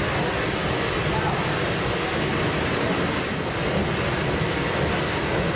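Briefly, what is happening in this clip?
Steady, loud machinery noise of a steamship's engine room: oil-fired boiler burners and a triple-expansion marine steam engine running.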